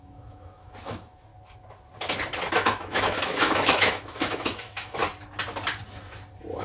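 Rustling and scraping of packaging material being handled and pulled off a new bike. A few short scrapes early on give way to a dense run of rustling in the middle, then scattered scrapes again.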